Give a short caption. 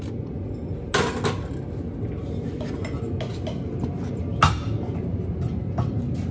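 Hand hammer striking the red-hot jaws of blacksmith's tongs over an anvil horn.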